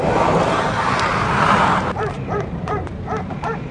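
A noisy wash in the first half, then a small dog yapping quickly, about four high yaps a second, from about halfway through.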